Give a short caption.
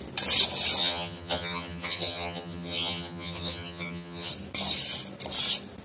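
A spoon scraping and clinking against cookware as thick milk pudding is scraped out and spread in a glass dish.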